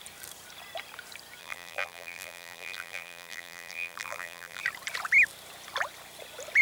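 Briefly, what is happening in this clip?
American coots calling.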